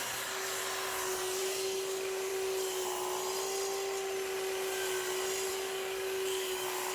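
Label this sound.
miter saw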